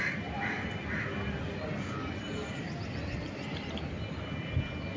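Four short animal calls in quick succession near the start, over faint background noise, then a single dull thump near the end.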